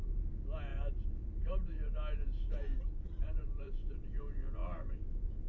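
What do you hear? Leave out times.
Indistinct talking over the steady low rumble of a moving vehicle, heard from inside it, as on a tour bus.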